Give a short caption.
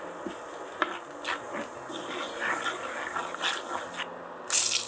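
Red pepper flakes sizzling in hot oil in a nonstick wok, stirred with a wooden spoon that taps the pan now and then.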